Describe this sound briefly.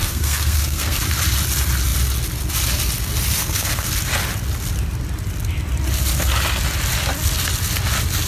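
Clear plastic glove crinkling as a hand rubs marinade into raw pig legs in a metal tray, making many small irregular crackles and rustles over a low hum.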